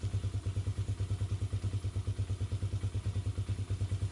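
Hawk 250 motorcycle's single-cylinder four-stroke engine idling steadily, an even putting with no revving.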